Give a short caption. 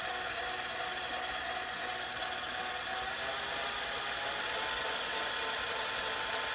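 Electric stand mixer, a Tramontina by Breville, running as it beats a liquid cake batter in its steel bowl.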